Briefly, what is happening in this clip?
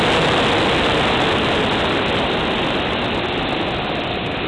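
Engine and propeller of a radio-controlled Sukhoi Su-26 aerobatic model, heard from a camera mounted on the plane: a loud, continuous rush of engine and airflow noise.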